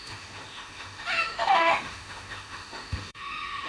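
A hen gives one drawn-out cluck about a second in, over a faint background.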